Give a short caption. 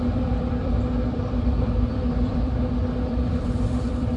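Steady hum of a running Pit Boss pellet smoker's fan, two even tones over a low rumble.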